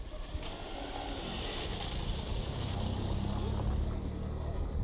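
A motor vehicle's engine running close by, its low hum growing stronger about halfway through, over a steady hiss.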